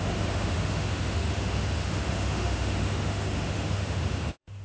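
Steady rushing noise with a strong low rumble underneath and no siren or speech.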